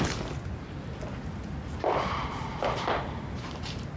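A short soft knock as a leather handbag is set down on a chair, followed by two quieter rustling sounds about two and three seconds in.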